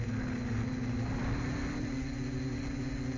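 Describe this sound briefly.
Tricopter's electric motors and propellers buzzing steadily from close up. The pitch drifts up and down with throttle.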